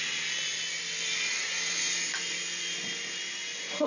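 Small coaxial-rotor RC toy helicopter in flight: its electric motors and twin rotors whir steadily with a high hiss, and a single light tick a little past the middle.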